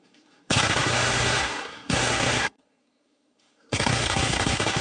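Rapid machine-gun fire in three loud bursts: a long one about a second in, a short one right after, and another near the end, each cutting in and out abruptly.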